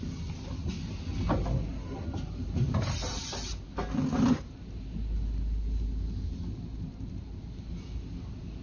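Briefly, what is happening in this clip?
XY GU 27B double-head serviette tissue bag packing machine running with a steady mechanical hum and scattered knocks.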